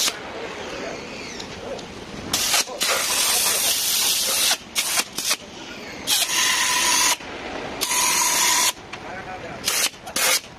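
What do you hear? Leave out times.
Compressed-air blow gun blasting dust out of a scooter's opened-up body. It comes in repeated blasts of hiss that start and stop sharply.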